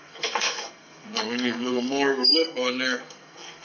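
Sharp metallic clicks, one about half a second in and one at the end, as a wood lathe's tool rest is set and clamped. Between them, a man's voice makes about two seconds of wordless sounds.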